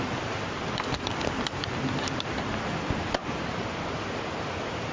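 Camera handling noise: a string of sharp clicks and knocks as the camera is jostled about, stopping about two thirds of the way in, over a steady hiss.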